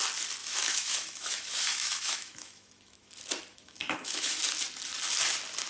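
Plastic packing wrap crinkling and crackling as it is pulled open and peeled off a crystal, with a brief lull about two and a half seconds in.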